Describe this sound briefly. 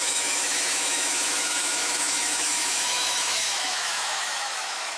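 Handheld circular saw cutting through a PVC-coated panel along a clamped guide rail, running at a steady pitch.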